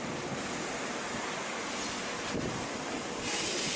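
Steady noise of a train standing at a station platform, with a short knock about two and a half seconds in and a louder, brighter hiss starting near the end.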